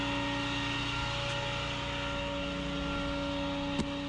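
Tow truck running at idle: a steady hum of several held tones. A single sharp knock comes near the end.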